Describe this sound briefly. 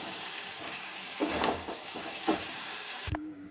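Chicken curry sizzling in a steel wok-style pan, with a utensil repeatedly scraping and knocking against the metal.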